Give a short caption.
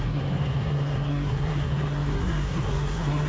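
Small vintage Ferguson tractor's engine running steadily while out ploughing.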